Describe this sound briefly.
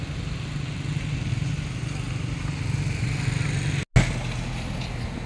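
A motor vehicle's engine running with a steady low hum.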